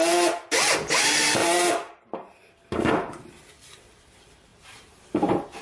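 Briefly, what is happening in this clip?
Cordless drill-driver driving a screw into plywood.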